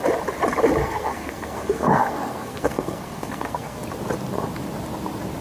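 Water splashing in short, irregular bursts as a hooked smallmouth bass thrashes at the surface, with the loudest splash about one and a half seconds in.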